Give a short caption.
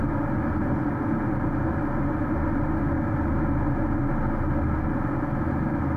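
Steady road and engine noise inside a Porsche Cayenne S driving on a snow-covered highway: a continuous low rumble with tyre noise, unchanging throughout.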